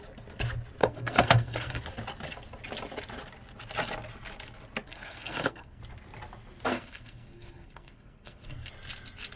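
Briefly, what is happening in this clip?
Football trading-card boxes and packs being opened and handled: rustling and crinkling of wrappers and cardboard with scattered clicks and taps, in a few louder bursts.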